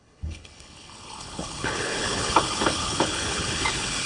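Carbonated ginger ale fizzing as it is poured from a can into a glass. The hiss builds over the first two seconds, then holds steady with a few small ticks.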